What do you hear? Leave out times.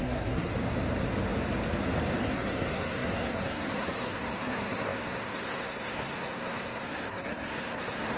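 The diesel locomotive of a narrow-gauge train runs and grows steadily louder as the train draws near, over a constant hiss.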